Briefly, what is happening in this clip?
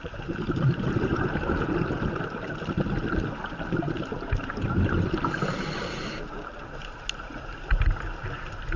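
Scuba diver breathing through a regulator underwater.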